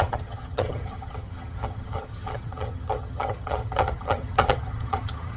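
Hand screwdriver undoing small screws on a record player's metal chassis: a run of light, uneven clicks and ticks.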